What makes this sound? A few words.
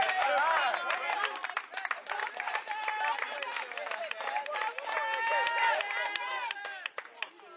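cheering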